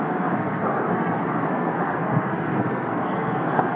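Steady background noise, a constant even hiss with no distinct events.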